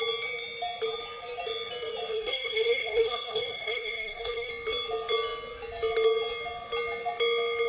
Soundscapes > Nature
campanacci mucche (cow bells)
sound of cows bells in mountain field recorded with my cellphone.
cell-phone, field-recording